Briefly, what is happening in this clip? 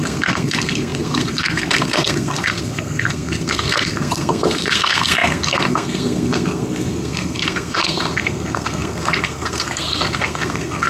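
Wet hands rubbing and turning a bar of Sehat red soap in a basin of water, without a sponge.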